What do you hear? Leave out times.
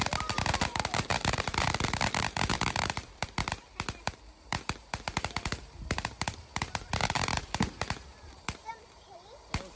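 Consumer ground fireworks going off: a fountain hissing and crackling with rapid pops as it sprays sparks. It comes in several long bursts separated by short breaks.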